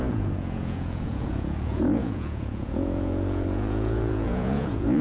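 FX350 dirt bike's four-stroke engine revving hard under throttle, its pitch climbing and dropping several times with throttle and gear changes and holding steady for a stretch in the middle.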